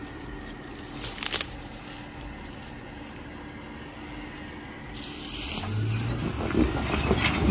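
Off-road Jeep's engine running low and steady, then about four and a half seconds in revving up under load as it is driven at a rock obstacle, getting louder toward the end.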